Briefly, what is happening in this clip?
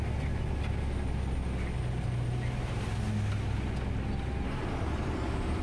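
Truck engine running steadily under way, a low, even drone with road noise, heard from inside the cab.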